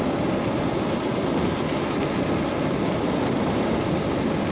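Steady wind noise rushing over a forehead-mounted GoPro's built-in microphone while riding an electric scooter uphill against a headwind. There is no engine note or motor whine.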